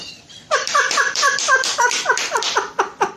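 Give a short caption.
A person laughing hard in rapid ha-ha-ha bursts, starting with a high wavering squeal and coming in two long fits.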